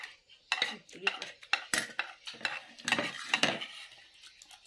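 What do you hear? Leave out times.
Metal spoons scraping and clinking against plates as rice is scooped up, in a quick, uneven run of short clicks and scrapes.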